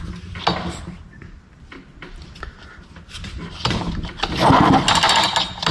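Old Poulan chainsaw being cranked on its recoil pull-starter with the spark plug out, so the engine spins over freely without compression while the plug is tested for spark. A couple of pulls in the second half, each a quick rattling clatter.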